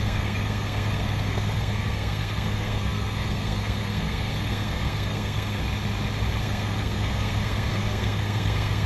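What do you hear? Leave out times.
Steady drone of a CASA NC-212-200 Aviocar's twin Garrett TPE331 turboprop engines and propellers in level flight, heard inside the cockpit: a strong low hum with a thin high whine above it.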